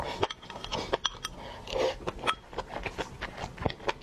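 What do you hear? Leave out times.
Close-miked eating: wet chewing and biting with many small mouth clicks, and a few short slurps of broth and noodles from a bowl.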